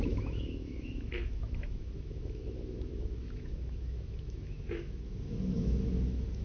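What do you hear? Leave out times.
American alligators bellowing.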